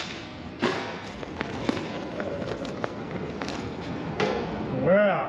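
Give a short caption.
Newspaper wrapping being torn and crumpled off a wooden propeller.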